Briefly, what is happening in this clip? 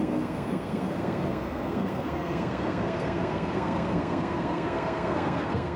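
Cabin running noise of a JR 201 series commuter train under way: a steady rumble of wheels on rail, with clickety-clack as the wheels cross rail joints.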